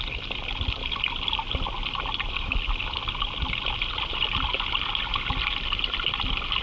Soundscapes > Nature
020 BOTANICO FOUNTAIN HIDROPHONE 2 BIG
fountain, hydrophone, water